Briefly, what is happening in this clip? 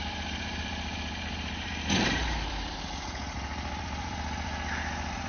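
Norwood LumberMax HD38 sawmill's gas engine idling steadily.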